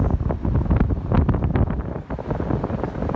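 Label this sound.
street traffic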